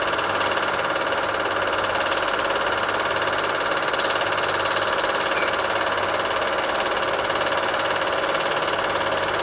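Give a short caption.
Super 8 film projector running: a steady mechanical whirr with a slowly pulsing low hum and faint ticks. The film itself has no sound track.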